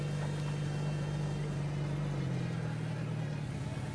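Boat engine running steadily, its pitch dropping a little about two and a half seconds in.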